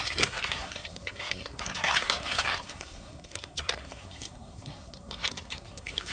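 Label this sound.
water splashing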